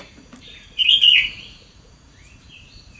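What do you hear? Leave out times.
Chickens and small birds calling in the background.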